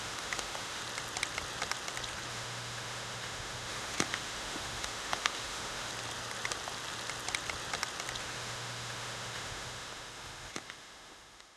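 Steady rain falling on a corrugated slate roof, with many sharp drop ticks over an even patter. It fades out near the end.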